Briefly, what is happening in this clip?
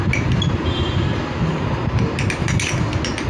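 Metal spoon stirring a slime mixture in a glass bowl, clinking and scraping against the glass at irregular moments.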